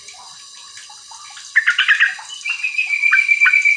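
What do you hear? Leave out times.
Yellow-vented bulbul (trucukan) calling to other birds in separate short phrases.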